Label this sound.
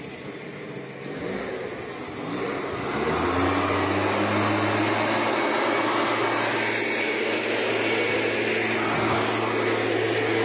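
brushcutter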